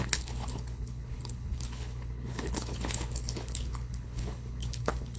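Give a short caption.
Hands handling a denim tote bag and its crossbody strap: scattered light clicks and jingles of the metal clasps and hook rings, with brief fabric rustles, over a low steady hum.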